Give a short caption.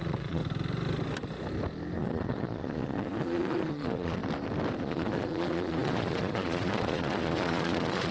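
KTM RC 390's single-cylinder engine accelerating hard.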